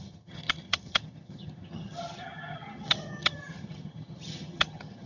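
A rooster crowing once, a call of about a second and a half that drops in pitch at the end, beginning about two seconds in. Several sharp taps come before and after it, over a steady low hum.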